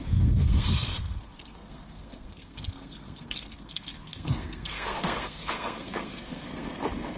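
Garden-hose spray nozzle rinsing soapy water off a clear plastic wing bladder: water spraying and splashing, loudest about half a second in, then quieter dripping and splashing with small clicks.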